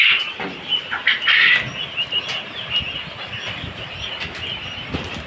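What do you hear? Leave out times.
A flock of young quail chirping steadily.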